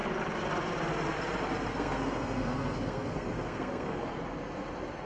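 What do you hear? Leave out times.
Mil Mi-26 heavy-lift helicopter's rotor and turbine noise, a loud steady drone.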